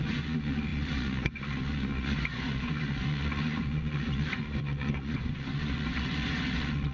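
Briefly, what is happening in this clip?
GMC 2500HD race truck's engine running at a steady pitch as the truck drives off-road, with road and chassis noise.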